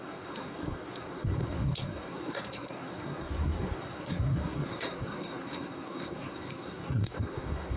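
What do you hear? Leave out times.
Plastic parts of a small transforming toy car clicking and snapping as they are folded and turned by hand. The clicks come at irregular intervals, with low thuds of handling in between.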